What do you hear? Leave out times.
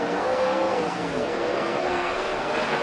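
Winged sprintcar V8 engines running on a dirt oval at low speed, their pitch continually wavering up and down as the throttles are blipped and eased.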